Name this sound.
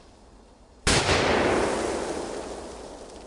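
firecracker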